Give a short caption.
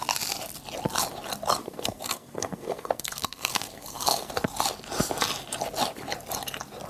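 Close-miked crunching and chewing of fried churros, the crisp sugar-coated crust cracking in quick dense clicks as it is torn and bitten.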